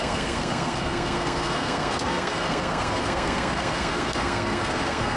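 Steady rushing water noise from a swimmer splashing through pool water during freestyle, with a few faint clicks.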